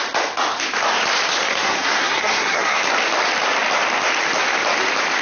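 Studio audience applauding: scattered claps at first, filling in to steady applause about half a second in.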